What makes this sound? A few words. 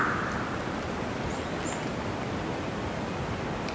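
crow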